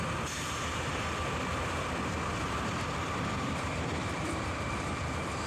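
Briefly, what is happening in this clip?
Freight train cars rolling steadily past, with continuous wheel-on-rail rumble and clacking of wheels over the rail joints.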